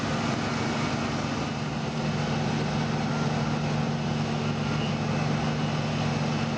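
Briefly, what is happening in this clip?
New Holland CX5090 combine harvester working in a barley crop: a steady diesel engine drone mixed with the noise of its threshing machinery.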